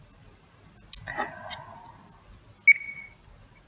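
A pause with little sound: a sharp click about a second in, followed by a faint rustle, then a short, high ringing ping just before three seconds.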